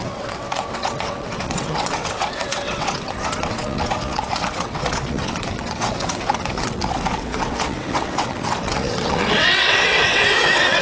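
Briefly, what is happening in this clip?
Horses' hooves clip-clopping on a paved street, with crowd voices behind.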